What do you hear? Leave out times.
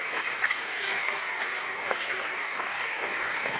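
Shallow creek water trickling over rock in a steady hiss, with faint scattered splashes and clicks.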